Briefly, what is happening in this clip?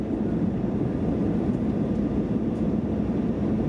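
Airbus A320 cabin noise on final approach, heard from inside the cabin beside the wing: the steady rush of engines and airflow, with a low steady hum and a faint higher tone running through it.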